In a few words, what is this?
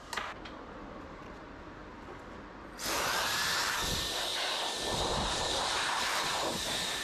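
power tool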